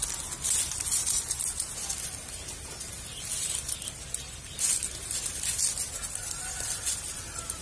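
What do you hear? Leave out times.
Guinea pigs moving and nibbling in their pen: faint scattered clicks and rustles over a low steady hum.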